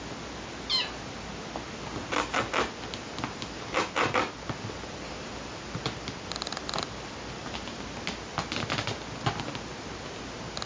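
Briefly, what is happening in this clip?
Bengal kitten giving several short mews in quick clusters.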